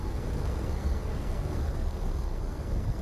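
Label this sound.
traffic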